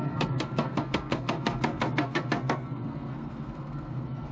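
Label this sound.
tongs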